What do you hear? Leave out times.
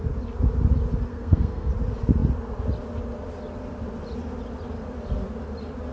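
Steady buzzing of many honey bees flying around an open hive box during a frame inspection, broken by irregular low rumbles.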